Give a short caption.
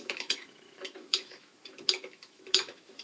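Metal spoon stirring half-melted plastisol in a glass cup, clinking and scraping against the glass in irregular knocks.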